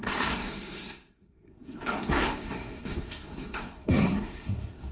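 Cordless drill running in short bursts. A single sharp knock about four seconds in.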